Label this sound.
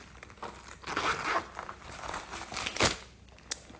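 plastic bag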